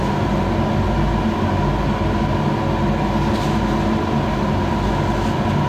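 Steady mechanical hum of room ventilation, even in level and carrying several steady tones, with a faint click a little over halfway through.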